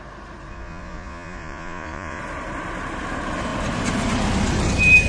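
Engine of a Volkswagen T2 bus, an air-cooled flat-four, running and growing steadily louder. A short, steady high tone starts near the end.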